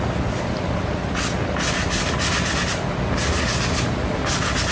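A stiff, fairly dry brush scrubbing back and forth across watercolour paper to soften and spread the paint into a misty blur. The scratchy strokes start about one and a half seconds in and come quicker near the end.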